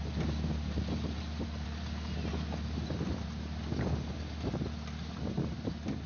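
Vehicle running on the road, heard from inside the cab: a steady low engine and road hum with many short, irregular knocks and rattles.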